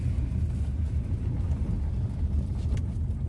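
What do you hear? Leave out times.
Steady low rumble of a Honda CR-V heard from inside its cabin.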